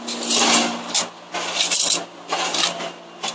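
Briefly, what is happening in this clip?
Steel pointing tool scraping and rubbing along fresh mortar joints in a brick wall, in short, irregular strokes.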